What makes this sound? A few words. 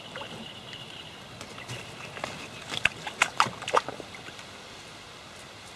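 fish handling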